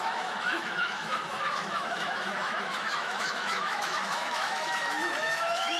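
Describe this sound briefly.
Studio audience laughing steadily, with some clapping.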